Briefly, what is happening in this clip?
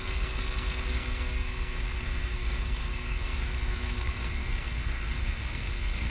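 Phantom X1 ultralight's two-stroke engine running steadily in flight, its drone easing slightly lower in pitch over the descent toward the field, under heavy wind rush on the microphone.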